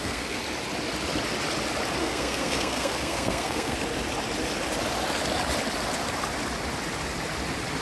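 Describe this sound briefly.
Steady rush of running water, like a stream, with a few sharp clicks or knocks.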